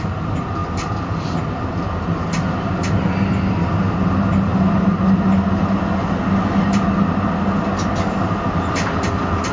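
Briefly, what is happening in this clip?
Comeng A-class tram running along street track.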